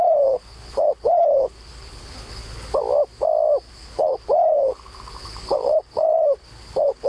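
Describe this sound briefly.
Spotted dove cooing.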